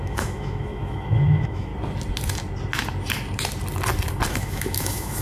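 Clear plastic shrink wrap being picked at and peeled off a cardboard box: scattered crinkles and crackles, coming thicker in the second half.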